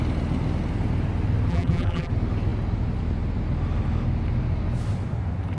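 Road traffic passing on a nearby street: a steady low rumble of engines and tyres, with a short hiss about four and a half seconds in.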